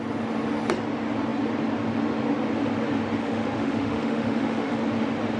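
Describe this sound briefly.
TIG welder humming steadily while welding a stainless steel stud.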